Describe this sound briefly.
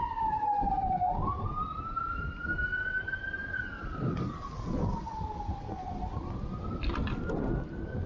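Emergency vehicle siren wailing.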